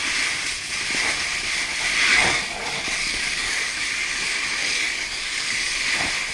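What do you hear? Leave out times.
Snowboard gliding and carving over packed snow, with wind rushing over the microphone: a steady hiss with a few louder scrapes.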